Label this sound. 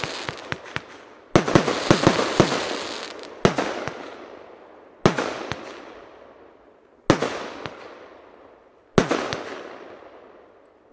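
fireworks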